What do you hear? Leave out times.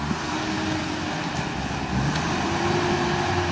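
Toyota pickup rock crawler's engine revving up under load as it climbs over rocks.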